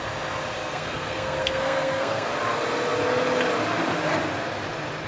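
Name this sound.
car engine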